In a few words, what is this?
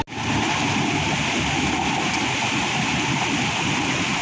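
ambient noise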